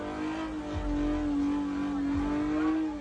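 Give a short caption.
Car engine held at high revs during a smoky burnout, its pitch staying high but wavering slightly up and down.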